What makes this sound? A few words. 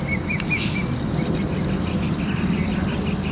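wildlife ambience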